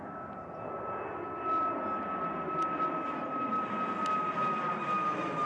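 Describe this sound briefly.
Boeing 737 MAX 8's CFM LEAP-1B turbofans at takeoff climb power, a jet growing steadily louder as it climbs out overhead. A high fan whine runs through the noise and sinks slowly in pitch.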